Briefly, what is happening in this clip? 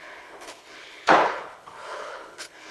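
A person's feet landing and pushing off on a wooden floor during a jumping lunge-and-kick exercise: several thuds at an uneven pace.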